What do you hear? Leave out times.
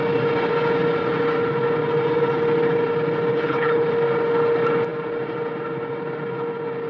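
A freight train of flatcars rolling along the track, its wheels on the rails making a steady rumble over a constant high whining tone.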